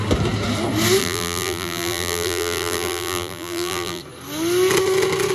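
Drift car's 1JZ straight-six held at high revs through a smoky drift, its pitch wavering and rising with the throttle over tyre noise. A little past four seconds in the engine drops away briefly, then climbs back up.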